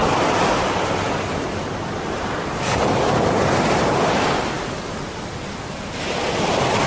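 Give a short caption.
Black Sea surf breaking and washing up a sandy beach.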